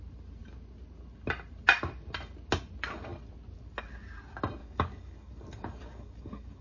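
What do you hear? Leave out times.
A spatula scraping and knocking fried meat off a china plate into a pot of soup.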